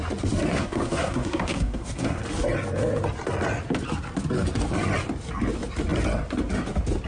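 Small dog panting and making small excited noises as it romps, with many quick scuffs and clicks of its paws on a snowy wooden deck.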